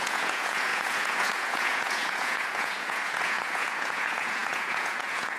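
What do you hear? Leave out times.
Audience applauding: many hands clapping steadily, starting just after the opening moment.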